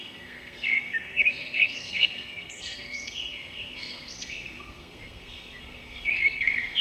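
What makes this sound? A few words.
bird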